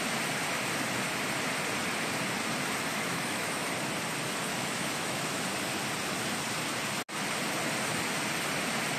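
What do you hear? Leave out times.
Heavy tropical rain pouring down in a dense, steady hiss.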